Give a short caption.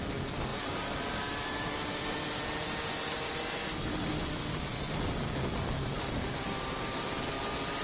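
Superkart engine running hard at speed, heard close up over a steady rush of wind noise.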